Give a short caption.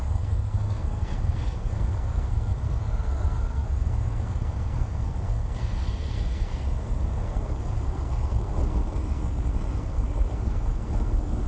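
Freight train's autorack cars rolling past, a steady heavy rumble of steel wheels on rail.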